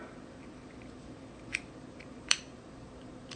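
Light clicks and ticks of a metal hair-bow clip prying at a plastic MAC eyeshadow pot, with two sharper clicks less than a second apart in the middle as the pressed pan is worked loose from its case.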